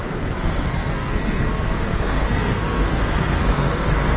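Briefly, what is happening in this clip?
Interior of an 81-760/761 Oka metro car standing with its doors open: a steady hum from the train's onboard equipment.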